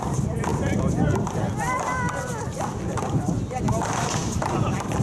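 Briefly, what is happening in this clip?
Sharp pops of a Big Blue rubber ball struck by paddles and rebounding off the wall in a paddleball rally, mixed with people talking and calling out around the court.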